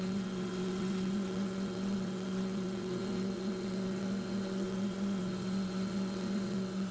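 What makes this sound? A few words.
drone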